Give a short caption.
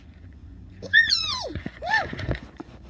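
Popcorn kernels rattling and rustling in a plastic bowl.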